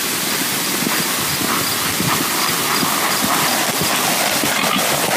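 Hoofbeats of a sorrel Quarter Horse/Paint mare loping on a soft dirt arena. The beats are faint at first and grow louder about three and a half seconds in as she comes near.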